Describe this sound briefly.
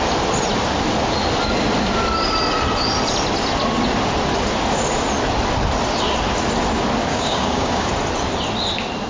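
Scattered high-pitched chirps, squeaks and short whistles from small animals over a steady background hiss.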